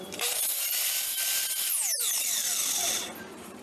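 Miter saw cutting a wooden piece, its whine falling in pitch as the blade slows, stopping about three seconds in.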